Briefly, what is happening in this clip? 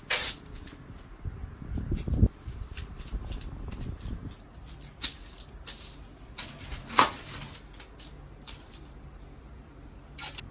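Sheets of newspaper rustling and crinkling as they are handled and taped together with masking tape, with a string of sharp crackles.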